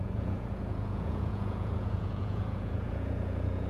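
BMW R 1250 GS Adventure's boxer-twin engine running at a steady, low note, with an even rush of noise over it.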